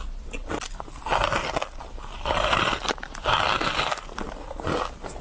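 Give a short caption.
Shaved ice coated in matcha powder being bitten and chewed: a run of sharp, crackly crunches.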